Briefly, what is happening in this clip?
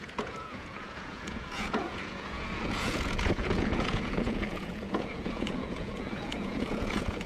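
2021 Cannondale Moterra Neo e-mountain bike climbing a rough dirt trail.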